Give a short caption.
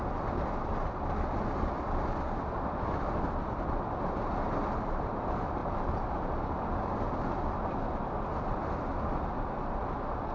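Scania coach cruising at highway speed, heard from the driver's cab: a steady low engine drone mixed with tyre and road noise, holding an even level throughout.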